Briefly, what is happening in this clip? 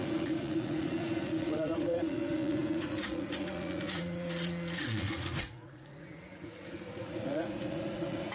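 Electric juicer motor running steadily while produce is ground, with bursts of crunching clicks.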